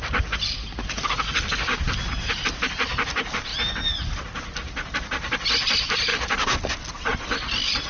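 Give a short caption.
Belgian Malinois panting quickly and rhythmically, with a steady low rumble of wind on the microphone.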